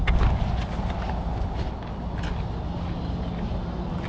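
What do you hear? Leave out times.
Footsteps and scattered light clicks and knocks over a steady low rumble.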